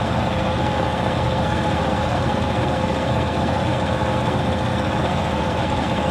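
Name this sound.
machine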